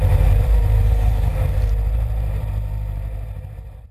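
Excavator engine running steadily as a low hum that fades out toward the end.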